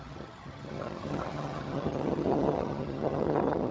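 Yamaha XT250's air-cooled single-cylinder four-stroke engine running at low revs, growing louder after about a second.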